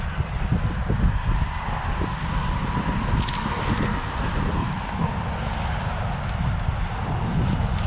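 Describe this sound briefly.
Wind rumbling steadily on a body-worn camera's microphone.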